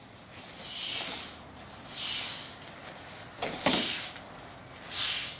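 Group of barefoot children performing a martial-arts form in unison: a short, sharp hissing swish with each move, about every second and a half, and one sharper thud about three and a half seconds in.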